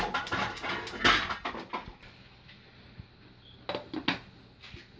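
A gas range burner knob is turned, with a rapid run of igniter clicks over the first two seconds as the burner lights. About four seconds in, a glass pot lid clinks down onto the saucepan, and a sharp knock follows near the end.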